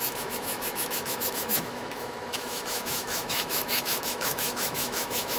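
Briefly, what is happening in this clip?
Hand nail file rasping across fingernails in quick back-and-forth strokes, in runs broken by short pauses, over the steady hum of a fan.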